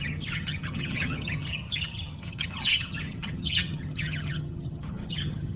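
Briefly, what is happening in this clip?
A flock of budgerigars chirping and chattering continuously, many short overlapping calls, over a steady low hum.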